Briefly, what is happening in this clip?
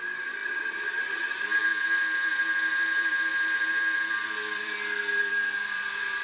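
Electric motor started through a soft starter.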